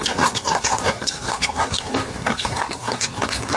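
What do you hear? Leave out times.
Close-miked eating of tobiko (flying fish roe): a dense crackle of the tiny eggs popping as they are chewed, with a metal spoon scooping and scraping through the roe in a glass bowl.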